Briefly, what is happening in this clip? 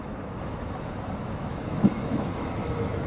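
Regional electric multiple unit approaching and passing on a tight curve.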